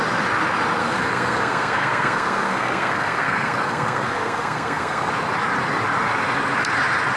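Steady rushing outdoor background noise that swells and eases every couple of seconds, with one brief sharp click near the end.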